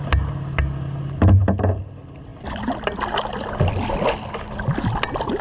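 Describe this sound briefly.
Kayak paddling: the paddle blades dip and splash and water drips.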